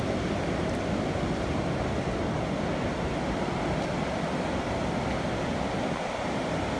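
Ocean surf churning and foaming, with wind buffeting the microphone: a steady rushing with no single wave break standing out.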